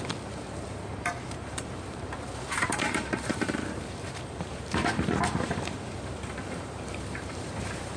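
Two short bursts of rapid clattering knocks, about two and a half seconds in and again about four and a half seconds in, after a single earlier click.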